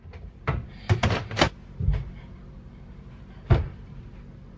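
Knocks and clunks of kitchen things being set out on the counter: a plastic cutting board, a chef's knife and a whole melon. A quick run of knocks comes in the first two seconds, then one more sharp knock later on.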